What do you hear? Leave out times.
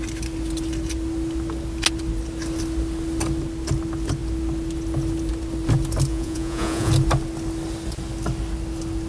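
Car keys rattling and clicking at the ignition.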